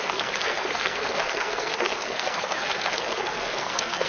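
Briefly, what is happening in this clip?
River water trickling and rushing along the hull of a wooden country boat: a steady, fine crackling hiss.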